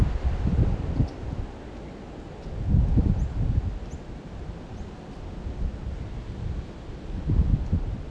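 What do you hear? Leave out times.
Wind buffeting the microphone in uneven gusts, a low rumble that comes and goes, with a few sharp clicks in between.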